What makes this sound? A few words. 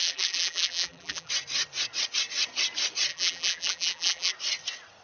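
hand saw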